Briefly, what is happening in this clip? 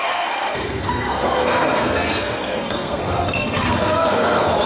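Live high-school basketball play in a gym: the ball bouncing on the hardwood floor, sneakers squeaking in short glides, and players' and spectators' voices calling out, all with the echo of the hall.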